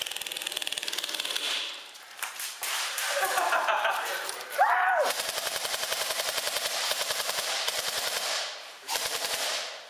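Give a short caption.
Airsoft rifles firing long fully automatic bursts, a rapid stream of shots, several bursts broken by short pauses.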